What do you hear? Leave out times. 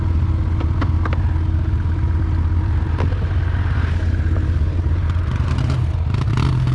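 Can-Am ATV engine running steadily under way, with scattered knocks and rattles from the machine.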